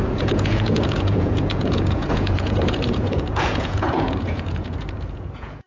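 Rapid, irregular mechanical clicking, like keys or a ratcheting mechanism, over a steady low hum. It fades and stops near the end.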